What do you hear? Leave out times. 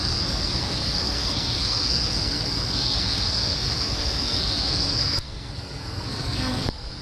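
Steady, high-pitched insect chorus that swells in a regular pulse.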